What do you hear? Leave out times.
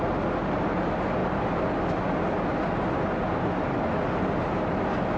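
Steady loud roar of a Boeing 777's Pratt & Whitney jet engines with airframe rumble, heard from inside the passenger cabin.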